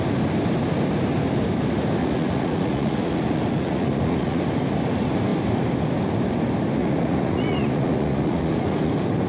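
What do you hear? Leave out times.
Surf washing steadily over a shallow reef shore: an even, unbroken rush of water noise.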